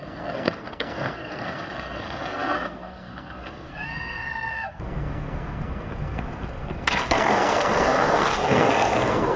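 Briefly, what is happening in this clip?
Skateboard wheels rolling on rough street concrete, with a few sharp clacks of the board hitting the pavement.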